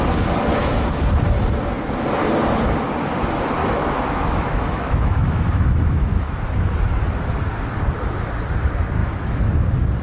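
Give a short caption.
Boeing 787-8 jet engines at takeoff thrust as the airliner climbs overhead and away. The jet noise is loud and steady, with whining tones that slide down in pitch as it recedes.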